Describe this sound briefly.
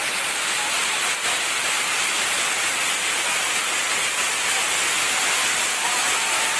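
Waterfall pouring down a rock cliff, a steady, loud rush of falling water. Indistinct voices of a crowd of people mingle with it.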